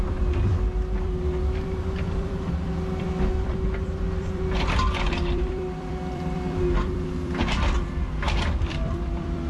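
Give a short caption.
Cat 306 mini excavator's diesel engine running under load.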